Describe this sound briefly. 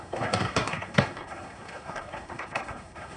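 Hands working a bundle of stiff electrical wires and a wire connector inside a fluorescent light fixture: irregular rustling, scraping and small clicks.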